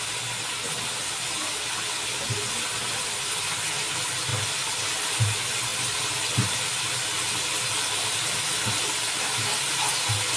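Onion, garlic and oyster sauce sizzling steadily in a wok, with a soft pop now and then, as the sauce cooks down until it sticks to the pan.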